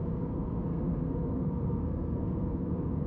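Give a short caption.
Steady cabin drone of an Airbus A320-232 from its IAE V2500 turbofan engines and airflow: a low, even rumble with a thin steady whine on top, unchanging throughout.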